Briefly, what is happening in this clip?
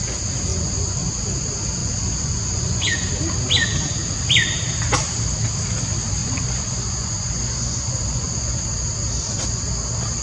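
Insects droning steadily at a high pitch.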